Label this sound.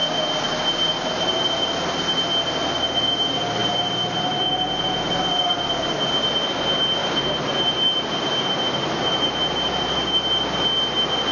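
tractor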